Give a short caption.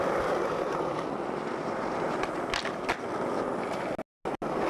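Skateboard wheels rolling on smooth concrete, with sharp clacks from the board's tail popping and landing on the ground. The sound drops out briefly several times.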